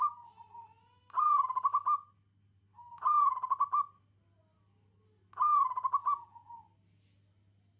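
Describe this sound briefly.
Zebra dove (local perkutut) cooing.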